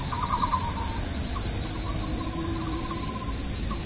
十六份產業道路, Hengshan Township - Morning in the mountains
birds sound, Morning in the mountains, Insects sound, Cicadas sound, Binaural recordings, Sony PCM D100+ Soundman OKM II
Hsinchu County, Taiwan, 12 September